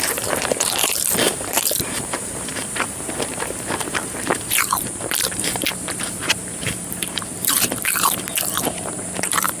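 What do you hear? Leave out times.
Close-miked eating sounds: chewing with sharp, crunchy bites, from rice eaten with fish curry, fried fish and raw onion.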